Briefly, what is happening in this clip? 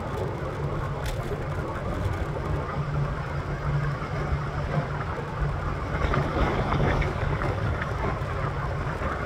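Steady wind and road noise from an electric scooter being ridden along a road, with a low rumble from the tyres and the wind on the microphone.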